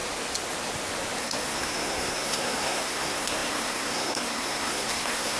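Soft, crisp clicks about once a second over a steady faint hiss: chewing and crunching on a cooked chicken wing.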